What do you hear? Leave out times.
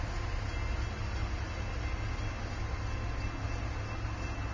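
Large passenger ferry's engines running with a steady low rumble as the ship passes close by, with an even rushing noise over it.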